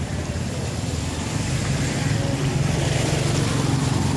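Motor vehicle engine running steadily while under way, with a rushing noise that swells about three seconds in.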